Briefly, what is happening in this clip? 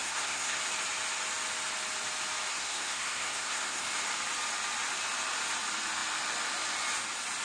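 Electric angle grinder with an abrasive disc cutting through steel reinforcing rod, running steadily under load.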